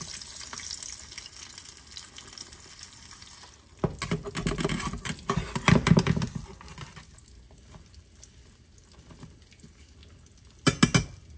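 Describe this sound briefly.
Food sizzling in a pan on the stove, with utensils clattering against the pan.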